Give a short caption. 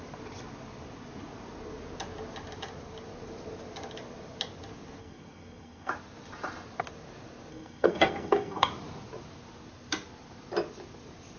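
Scattered light clicks and taps of small tooling being handled and fitted into a milling machine's drill chuck.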